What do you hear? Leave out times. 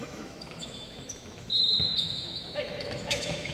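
Basketball game in a large echoing gym: a ball bouncing on the hardwood floor, shoes squeaking and players' voices calling out.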